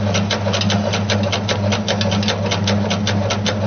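Electric meatball-forming machine running: a steady motor hum with rapid, even clicking, about seven clicks a second.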